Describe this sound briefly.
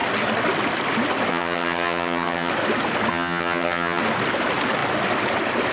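A stream flowing steadily, an even rush of running water.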